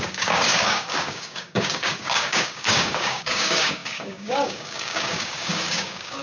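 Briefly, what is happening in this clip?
Packing tape ripped off a cardboard shipping box in several sharp pulls.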